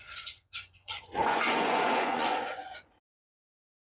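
Engine hoist chain and hook being worked free of an engine block on an engine stand: a few light metal clinks, then a second or so of rattling, scraping metal that cuts off suddenly.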